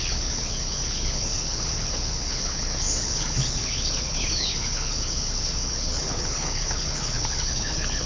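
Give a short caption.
Steady high-pitched drone of a tropical forest insect chorus.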